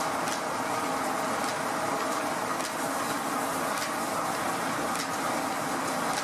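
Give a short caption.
Sawmill machinery driven by a one-cylinder steam engine running steadily.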